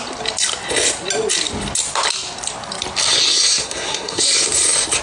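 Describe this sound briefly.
Close-miked eating of red-braised fish: slurping and sucking the flesh off the bones, with sharp clicks of chopsticks against the plate and a plastic bowl.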